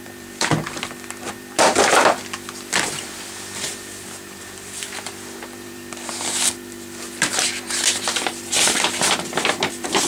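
Books and papers being handled and leafed through: scattered rustles of paper and light knocks, busiest for a few seconds before the end, over a faint steady hum.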